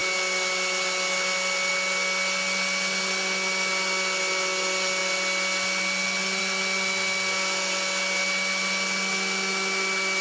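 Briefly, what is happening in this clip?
Small hand-held electric power tool running steadily at one constant speed while it is worked along a car's chrome window trim. Its motor gives a high whine over a lower hum.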